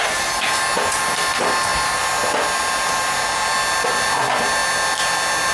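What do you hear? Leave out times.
Electric heat gun running steadily, a hiss with a constant whine, warming vinyl wrap film so it can be stretched around the grille's curves. Scattered short clicks sound over it throughout.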